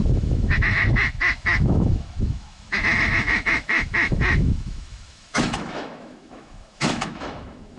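Ducks quacking in two quick runs of quacks over a low rumble, then two shotgun shots about a second and a half apart, the loudest sounds.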